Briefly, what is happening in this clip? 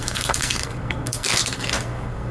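Plastic shrink-wrap on a trading card box crinkling and tearing as it is pulled off by hand: a cluster of short crackles.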